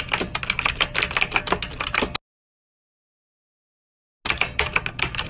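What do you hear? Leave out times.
Fast, continuous tapping and clicking, like typing on a keyboard, over a faint steady hum.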